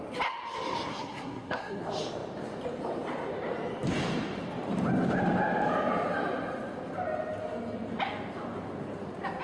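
Dog barking during an agility run, with several sharp single barks and a louder sustained stretch about four and a half seconds in. Voices are heard in the background.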